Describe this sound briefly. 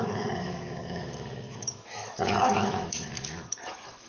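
German Shorthaired Pointer making long, low, drawn-out growly vocalizations one after another, with short breaks between them: her happy noises of contentment while a Weimaraner licks and cleans her ear.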